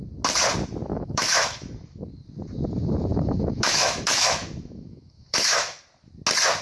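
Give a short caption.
9mm Glock 34 pistol fired rapidly, about twenty shots in quick pairs and short strings with brief pauses between. A low rushing noise fills the gaps between strings.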